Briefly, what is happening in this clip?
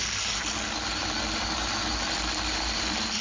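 Rico rechargeable cordless electric mini chopper running steadily, its motor spinning the blades through a jar of peanuts.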